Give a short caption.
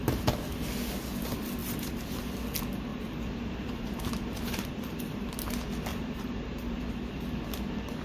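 Light clicks and rustles of a trading card in a plastic sleeve and binder pages being handled.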